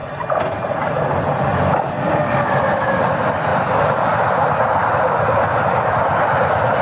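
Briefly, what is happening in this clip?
Indian Railways Bhuj Dadar Express approaching and passing close along a station platform at speed.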